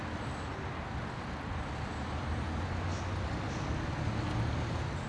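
Steady low rumble of street traffic, with motor vehicles running.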